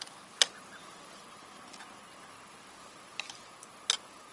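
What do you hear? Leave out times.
A metal ladle clinking against a cooking pot and a ceramic bowl as soup is dished out.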